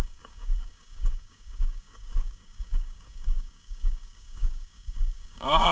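Footsteps of a person walking on asphalt: low thuds about two a second. A brief sound from a person's voice comes near the end.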